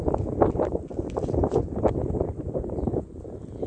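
Wind buffeting the microphone in uneven gusts, a rough rumbling noise with irregular crackles.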